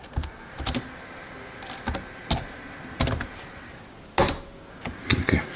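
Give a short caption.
Typing on a computer keyboard: irregular key clicks in quick runs with short pauses between, a few keystrokes sharper than the rest.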